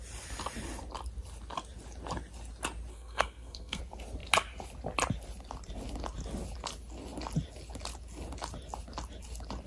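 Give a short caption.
A border collie chewing and crunching on something hard, with irregular sharp crunches coming in quick succession.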